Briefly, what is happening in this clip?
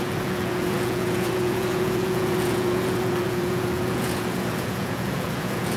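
A steady machine hum holding one constant tone over an even rushing noise.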